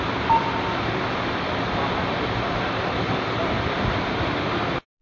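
Steady rushing roar of an F-15C Eagle's jet engines running at idle on the flight line, cutting off abruptly about five seconds in.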